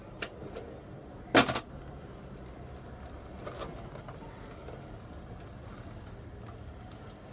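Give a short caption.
Handling noise of a plastic mailer bag and cardboard packaging being opened.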